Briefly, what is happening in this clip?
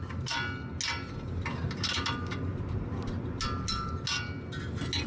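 Steel spanner clinking against the exhaust-pipe flange bolts of a power tiller's engine as they are worked loose by hand: irregular metallic clinks, each with a short ring.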